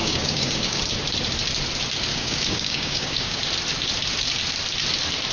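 Heavy rain falling steadily, a dense patter of drops. A low rumble of thunder fades out in the first half-second.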